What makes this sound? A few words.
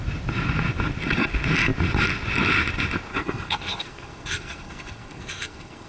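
handling noise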